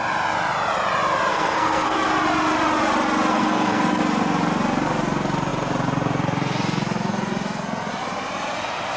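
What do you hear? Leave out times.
Turbine engines and rotors of large-scale RC Bell JetRanger model helicopters in flight: a steady high turbine whine over a rushing rotor sound.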